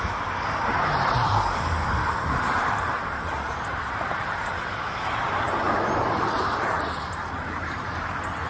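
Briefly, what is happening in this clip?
Road traffic passing.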